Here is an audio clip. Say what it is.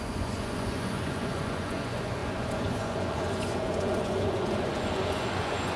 Soundscapes > Urban
High Street Evening Traffic
bus, recording, car, noise, soundscape, city, ambience, crossing, cars, ambient, field-recording, evening, roar, vroom, high, bustle, engine, field, traffic, road, street